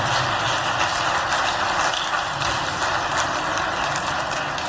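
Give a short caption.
Audience applauding, a dense patter of many hands that slowly dies away.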